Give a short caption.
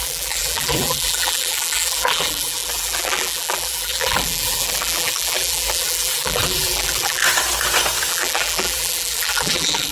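Onion-tomato masala sizzling gently in a pot while raw blue crabs are dropped in, their shells knocking against the pot and each other in sharp clacks.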